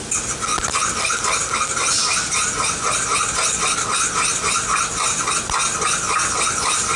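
A fork whisking oil-and-balsamic-vinegar salad dressing in a small bowl, a quick rhythmic clatter of the fork against the dish as the dressing emulsifies. There are a few sharper knocks about half a second in and about five and a half seconds in.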